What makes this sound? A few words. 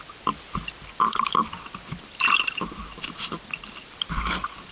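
underwater camera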